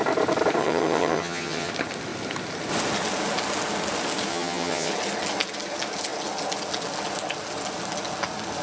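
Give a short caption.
Wildfire burning through forest brush and timber: a steady crackle and hiss of burning wood.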